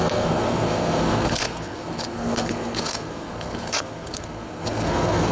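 Electric motor and gear drive of an Axial-based radio-controlled rock crawler whining as it crawls over rocks. The whine is strong at first, eases off about one and a half seconds in, leaving a few sharp clicks and knocks, then builds back up near the end.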